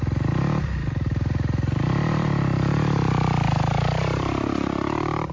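Motorcycle engine running close by at fairly steady revs. Near the end its pitch sweeps down and then back up.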